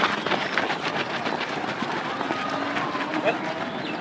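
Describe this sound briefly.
A group of men running together on a dirt track.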